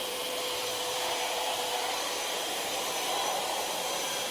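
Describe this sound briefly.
Miyako 30-litre wet/dry drum vacuum cleaner running steadily with a constant whine over the rush of air, its floor nozzle sucking up soapy water from a tiled floor.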